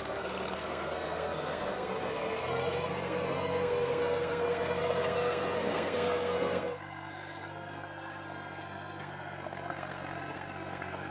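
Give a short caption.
Al-Ghazi tractor's diesel engine working under load.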